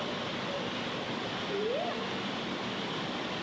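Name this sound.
background noise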